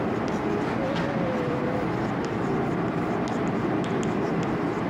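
Chalk tapping and scratching on a blackboard as a word is written, a scattering of short sharp clicks over a steady background hiss.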